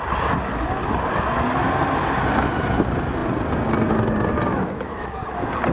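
Engine of a small tracked all-terrain vehicle running under load as it shoves snow with its front blade, its pitch rising and falling as the driver works the throttle.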